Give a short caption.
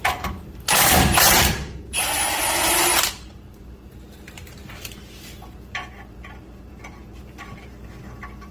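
Hand tools clinking and clattering against the steel steering linkage of a squarebody Chevy truck as the tie rod end nuts are worked loose with a wrench.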